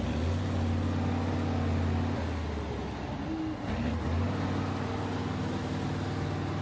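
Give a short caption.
Off-road trial truck's diesel engine running hard under load as the truck churns through deep wet sand, its revs dipping and climbing back several times.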